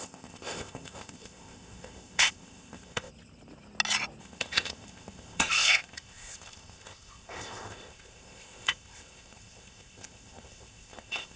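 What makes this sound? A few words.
cutlery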